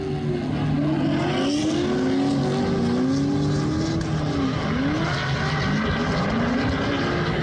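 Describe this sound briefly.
Drift cars' engines revving hard, their pitch rising and falling over and over as the cars slide around the track, with tyre noise underneath.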